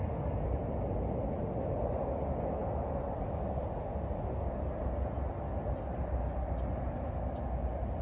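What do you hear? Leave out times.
Steady engine noise from idling trucks and traffic.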